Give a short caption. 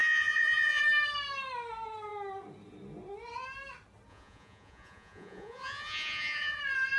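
Cats yowling.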